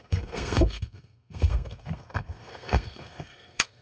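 Packaging being handled: rustling and crinkling of plastic wrap and scraping against a cardboard box in irregular bursts, with one sharp click near the end.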